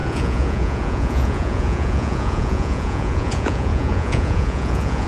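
City street traffic noise: a steady low rumble of passing road vehicles.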